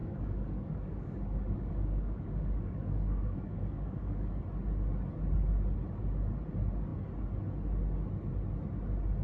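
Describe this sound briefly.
Steady low rumble and hum with no distinct events.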